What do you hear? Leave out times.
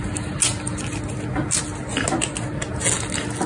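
Clear slime packed with fishbowl beads being worked out of a plastic tub by hand: scattered small clicks and crackles.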